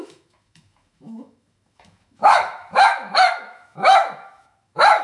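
Small dog barking: a few soft yaps at first, then five loud, sharp barks in quick succession over the last three seconds.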